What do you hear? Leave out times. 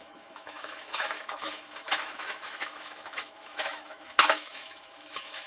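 A cardboard box being cut open by hand.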